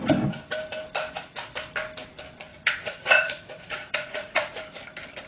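Wire whisk beating eggs, sugar and liquid in a glass mixing bowl: quick, even clinks of the wires against the glass, about four or five a second, each with a faint ring.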